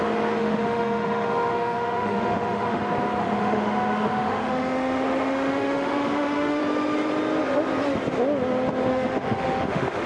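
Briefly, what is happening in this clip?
2007 Lotus Exige S's supercharged four-cylinder engine under hard driving on a race track, heard from inside the cabin, its pitch rising and falling repeatedly.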